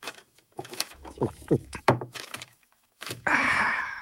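A few faint clicks and small mouth sounds, then a breath close to a desk microphone near the end.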